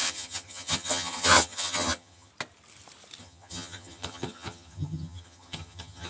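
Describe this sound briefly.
Metal parts of a gold-prospecting high banker sluice being handled: clattering, scraping and tapping.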